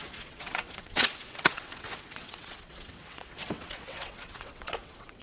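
Wooden branches cracking and dry leaf litter crunching as long branches are handled and dragged over the forest floor. Two sharp cracks come about a second in, half a second apart, then scattered crackling, and near the end a louder continuous rustling scrape.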